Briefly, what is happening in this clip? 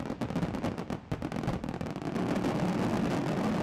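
Starmine fireworks barrage: many shells launched and bursting in quick succession with crackling, loud and without let-up.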